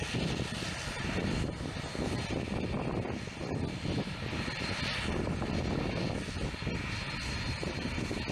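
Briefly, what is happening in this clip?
Citilink ATR 72 twin-turboprop airliner taxiing past, its engines and propellers running with a steady drone.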